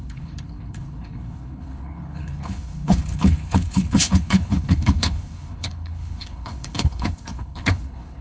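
A quick run of light clicks and knocks, about five a second for a couple of seconds, then a few scattered single clicks, as the rear pull-out drawer's thumb screws and rail fittings are worked by hand. A steady low hum lies underneath.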